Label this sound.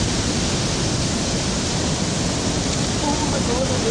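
ocean surf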